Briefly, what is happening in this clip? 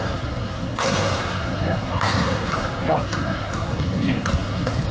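Badminton rackets hitting the shuttlecock in a rally: sharp cracks at uneven spacing.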